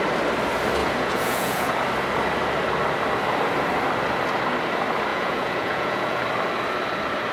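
Steady mechanical drone and hiss of fire engines' engines and pumps running, with faint constant whining tones. A brief high hiss sounds about one and a half seconds in.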